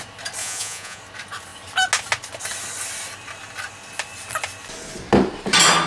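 Metal utensils clinking and knocking against a stainless steel mixing bowl as tablespoons of water go into brownie mix, with short rushes of hiss and a louder one near the end.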